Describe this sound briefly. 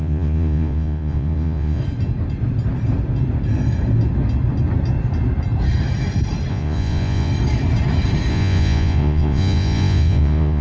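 Passenger coaches rolling past on steel wheels, with a low rumble and wheel clicks and a high, shifting squeal from the wheels on the curved track.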